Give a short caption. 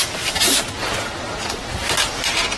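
Black marker writing on spiral-notebook paper: a run of faint, irregular scratching pen strokes.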